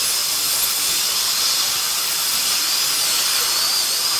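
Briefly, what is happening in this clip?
High-speed dental handpiece (dentist's drill) running steadily as its bur cuts through a broken dental bridge, a loud hiss with a thin high whine that wavers in pitch as the bur bites.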